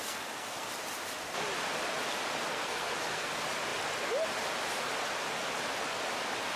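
Trout creek running over rocks and rapids: a steady rush of water, a little louder from about one and a half seconds in. One short rising call cuts through it about four and a half seconds in.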